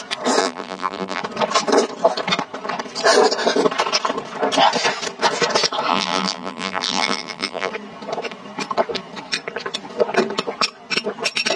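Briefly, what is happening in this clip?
Close-miked eating sounds: spicy instant noodles and fish balls being chewed and slurped, with wet smacking and clicking mouth sounds coming in irregular bursts.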